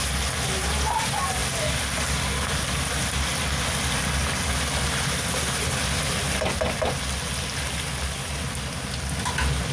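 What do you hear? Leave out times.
Smoked duck, onions and mushrooms sizzling steadily as they are stir-fried in a nonstick wok.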